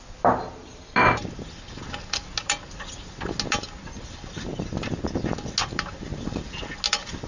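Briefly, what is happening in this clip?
Scissors cutting out Ankara fabric circles, with soft rustling of the cloth being handled.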